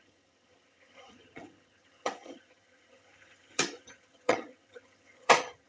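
Flat metal spatula scraping and knocking against a wok while stirring chicken pieces in water: about five short strokes at uneven spacing, the one near the end the loudest.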